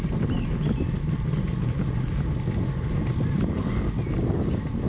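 Steady wind rumble on a bike-mounted GoPro microphone while a road bicycle climbs, with road and tyre noise and a run of small ticks from the bike.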